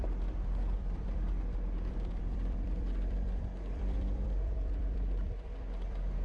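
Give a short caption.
Off-road vehicle driving slowly over a rough track: the engine runs steadily under a deep rumble, with scattered knocks and rattles.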